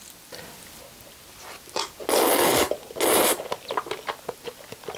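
Two loud slurps of saucy instant jjajang noodles being sucked in through the lips, the first about two seconds in and the second half a second later, followed by quick wet chewing clicks.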